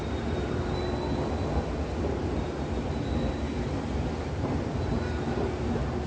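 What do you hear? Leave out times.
Steady low rumble of an underground subway station, with the drone of a moving escalator and faint steady mechanical hums.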